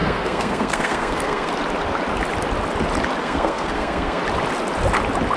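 River water rushing and lapping around a canoe under way, with scattered small splashes and wind on the microphone.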